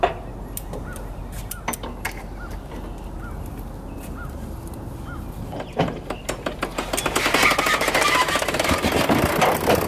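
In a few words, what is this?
dog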